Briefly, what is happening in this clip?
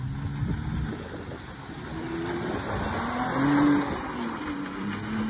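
Pickup truck engine revving up and down.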